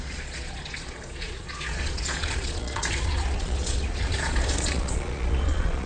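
Hot water poured in a thin stream into a glass bowl of pitted dates, splashing faintly and getting a little louder about two seconds in, over a low steady hum.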